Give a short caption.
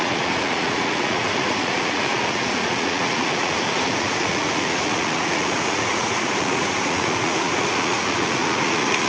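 Steady rushing of a rocky stream cascade, with whitewater pouring over and between boulders.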